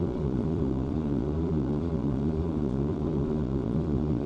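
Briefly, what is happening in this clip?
Boeing 737-500's CFM56 turbofan engines idling during taxi, heard from inside the cabin as a steady, unchanging hum with a low drone.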